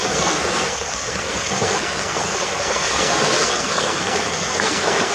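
Steady rush of flowing river water, with a high hiss above it that comes and goes.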